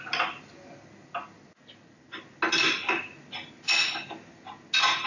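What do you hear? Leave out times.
Metal-on-metal clinks as a seal driver tool is fitted into a Dana 60 axle housing.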